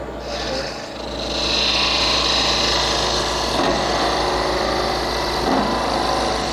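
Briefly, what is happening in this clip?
A wood lathe runs with a steady hum while a turning gouge cuts a small spinning wooden knob, roughing in its shape.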